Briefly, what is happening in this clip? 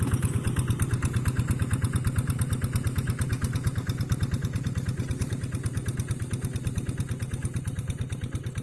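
Single-cylinder Yanmar diesel engine of a Quick two-wheel hand tractor chugging steadily under plowing load in a wet rice paddy, growing steadily fainter as it moves away.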